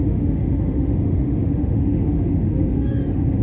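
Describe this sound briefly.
Steady cabin noise of an Airbus A320 in flight, heard from a window seat over the wing: a low, even rumble of the jet engines and the airflow over the fuselage.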